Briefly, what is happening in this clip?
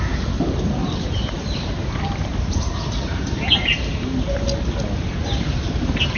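Scattered short bird chirps over a steady background hiss.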